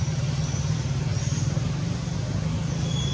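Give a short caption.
Steady low hum of a running motor vehicle engine, with short high chirps repeating faintly above it.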